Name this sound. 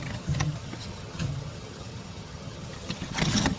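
taps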